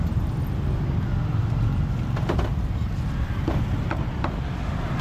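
Cleaver chopping roast pork on a thick wooden chopping block: sharp single chops beginning about two and a half seconds in, about six of them, over a steady low rumble of street traffic.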